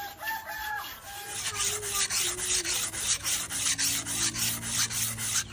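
Quick, regular rasping strokes of something being scraped by hand, a steady back-and-forth rhythm that starts about one and a half seconds in.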